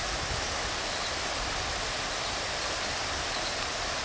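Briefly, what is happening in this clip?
Shallow river rippling steadily over stones.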